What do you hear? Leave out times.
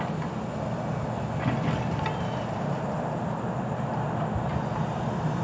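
Grapple truck's diesel engine running steadily while the crane works, with a few light knocks.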